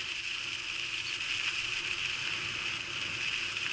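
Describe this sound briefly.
Steady rushing travel noise from a camera moving along a gravel trail, with a constant high-pitched buzz over a low rumble.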